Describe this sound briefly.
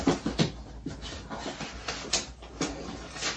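Clothes and plastic bags rustling and crinkling as hands rummage through a cardboard shipping box, with irregular light knocks and scuffs against the box.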